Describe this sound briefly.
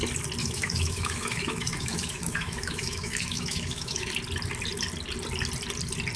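Lightly battered chicken wings deep-frying in a deep fryer basket.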